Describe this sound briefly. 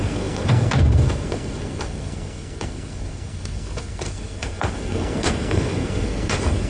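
Scattered sharp clicks and knocks of objects being handled.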